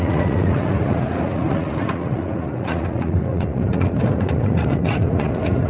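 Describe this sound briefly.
Roller coaster train running fast along its track, heard from the front seat as a loud, steady rumble of wheels and rushing air.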